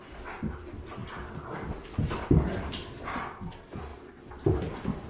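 A New Guinea singing dog making short, irregular vocal sounds in quick spurts. The sharpest sounds come near the middle and about four and a half seconds in.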